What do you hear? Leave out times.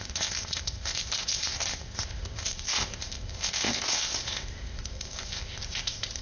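Foil trading-card booster pack crinkling as it is handled and torn open.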